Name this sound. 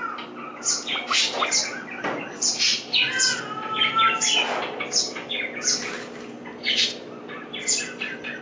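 bird pecking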